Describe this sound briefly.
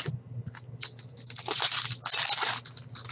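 A pack of Artifacts hockey cards being torn open by hand.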